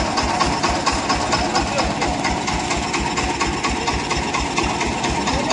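An engine running steadily at idle, with an even, rapid chug.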